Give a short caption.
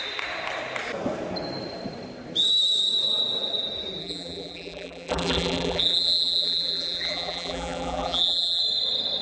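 Handball game in a sports hall: the ball bouncing on the wooden court, with players' shouts.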